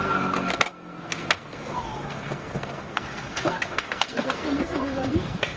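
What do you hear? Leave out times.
Stunt scooter wheels rolling on a concrete skatepark bowl, with sharp clacks and knocks from the decks and wheels hitting the concrete and coping.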